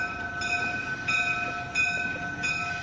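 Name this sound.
train bell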